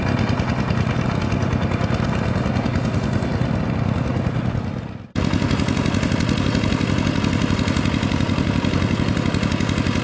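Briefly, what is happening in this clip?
Single-cylinder diesel engine of a Kubota two-wheel walking tractor running steadily as it works through a muddy paddy field.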